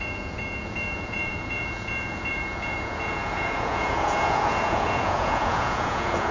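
Railroad crossing bell ringing in rapid strokes, about three a second, while the rushing noise of the approaching CSX freight train swells from about halfway through. Near the end a steady low horn tone from the train comes in.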